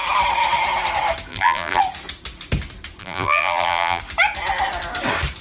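Black-and-tan Shiba Inu whining and yelping: a long held whine, then several short yelps that sweep sharply up in pitch, between further whining calls, with sharp clicks in between.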